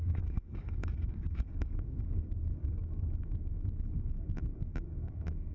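A car driving along a paved road, heard as a steady low rumble of road and engine noise with wind on the microphone. Irregular sharp clicks and ticks are scattered through it.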